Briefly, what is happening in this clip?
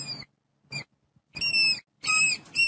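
Mice squeaking.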